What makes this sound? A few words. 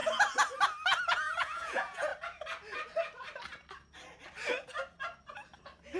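laughter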